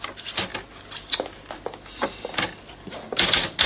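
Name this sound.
typewriter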